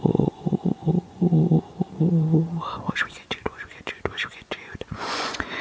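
A man's voice making short, low, choppy sounds without words for the first few seconds, then a run of sharp clicks, with a breathy hiss about five seconds in.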